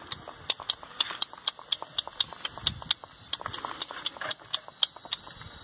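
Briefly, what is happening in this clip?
A puppy suckling at a cow's teat.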